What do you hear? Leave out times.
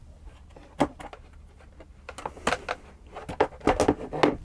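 Plastic fold-flat dish drainer being unfolded by hand: a string of sharp plastic clicks and clacks as its hinged end panels and sides are lifted and set in place, with short scraping of plastic on plastic and on the tabletop.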